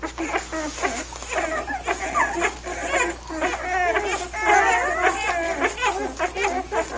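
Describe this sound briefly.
A litter of newborn German Shepherd puppies squeaking and whining as they jostle to nurse, many short high calls overlapping without a break.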